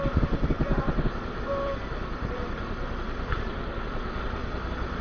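Fishing boat's engine running steadily under way, a low throbbing in the first second or so, mixed with wind and water noise.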